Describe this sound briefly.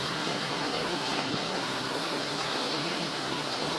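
Tecnam P92 ultralight's piston engine and propeller running steadily in flight, heard from inside the cockpit.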